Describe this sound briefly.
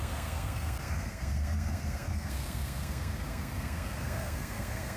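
Steady rush and splash of a tall water-fountain jet falling back into its basin, with wind buffeting the microphone in an uneven low rumble.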